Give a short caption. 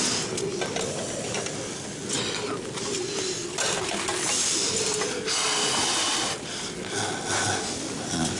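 Fire at the stake crackling.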